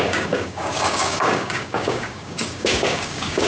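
Soft footsteps across a floor, about two steps a second, amid faint room tone.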